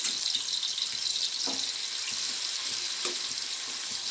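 Sliced onions sizzling steadily as they fry in hot oil and ghee in a large metal pot, with a couple of light ticks of a metal ladle stirring them.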